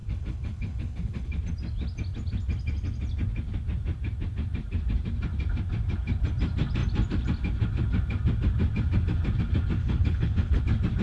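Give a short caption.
Two steam locomotives double-heading a passenger train, working under steam with a rapid, steady beat of exhaust chuffs. It grows steadily louder as the train approaches.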